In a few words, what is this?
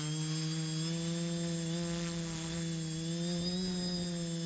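drone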